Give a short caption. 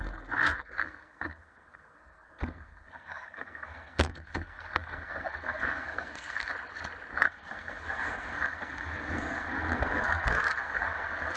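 Broken surf rushing and splashing over a surfboard-mounted camera as the board rides through white water.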